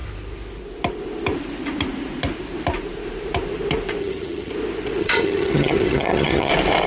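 Sharp tool blows on wood, somewhat uneven at about two a second, with the loudest blow a little past the middle, over a steady low hum. A rasping, scraping sound joins in near the end.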